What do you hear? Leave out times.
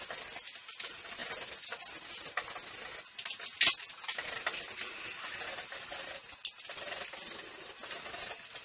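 Paint roller rolling wet white paint over a painted wall: a soft, sticky crackling hiss with scattered small clicks.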